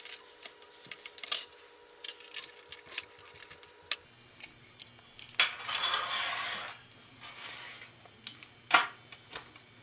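Small metal clicks and clinks of a screwdriver and loose screws as a metal side rail is unscrewed from a CD changer's drawer and set down. A short scrape comes at about the middle, and a single sharp click near the end.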